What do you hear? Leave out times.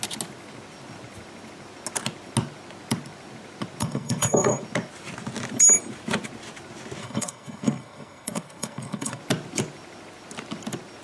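Small metal clicks and clinks of a Stanley barrel padlock's steel body, plug and key being handled and pushed together during reassembly. The clicks come irregularly, and the loudest.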